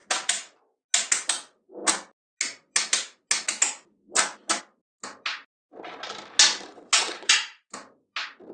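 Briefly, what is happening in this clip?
Small neodymium magnetic balls snapping and clacking together as blocks of them are pressed onto a larger slab.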